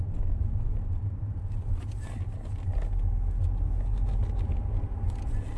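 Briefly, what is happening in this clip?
Steady low rumble of a car's engine and road noise heard from inside the cabin while driving, with a few light knocks.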